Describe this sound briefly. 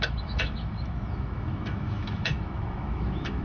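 Combination wrench turning a nut on a bolt used as a makeshift press to force out a seized brake caliper pad pin, giving scattered sharp metal clicks over a steady low rumble.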